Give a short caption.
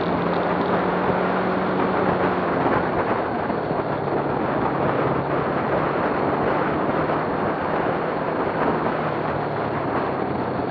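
Motorcycle engine running at road speed, its steady drone buried under heavy wind rush on a bike-mounted camera microphone.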